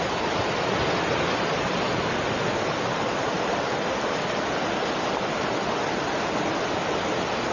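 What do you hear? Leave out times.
Creek water rushing over rocks, a steady unbroken wash.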